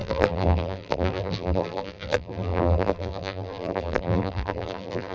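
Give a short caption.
Hail and heavy rain falling: a dense patter of sharp clicks as hailstones strike, over a steady rushing hiss of rain.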